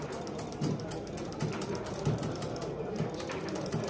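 Foosball table in play: fast clicking and rattling of the ball and the figures and rods, with several dull knocks.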